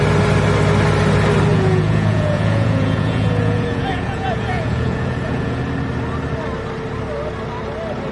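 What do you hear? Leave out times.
Tractor diesel engine revved up hard under load, pulling a mud-stuck tractor and loaded trolley.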